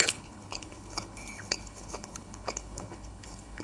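A metal fork clinks against a china plate twice just after the start. Quiet chewing and scattered small clicks follow.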